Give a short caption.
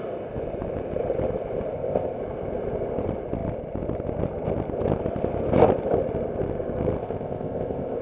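Aprilia Sport City scooter's engine running with road noise as it moves off from a stop and rides through an intersection.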